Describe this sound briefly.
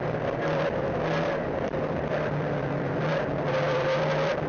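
Racing car engine at full race pace, heard from inside the car's cabin. The revs climb and drop again and again through gear changes and braking for corners.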